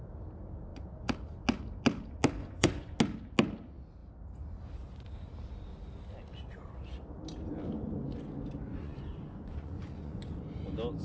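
A hammer driving a nail into wood: about eight sharp blows in quick succession, roughly three a second, getting louder, with the last one loudest.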